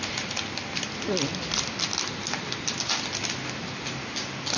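Crinkling of a Pokémon booster pack wrapper and the light clicks and rustles of trading cards being pulled out of the pack and handled.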